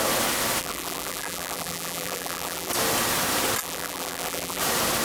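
Golden hamster moving about in a metal tin: a few sparse, sharp clicks, the loudest about a second in, over a faint hiss.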